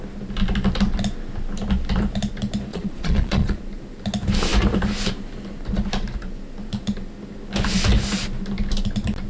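Computer keyboard keys clicking irregularly as shortcuts are pressed, over a steady low hum.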